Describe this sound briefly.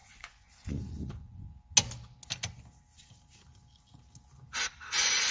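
Socket tool working the front shock's size-18 bolt.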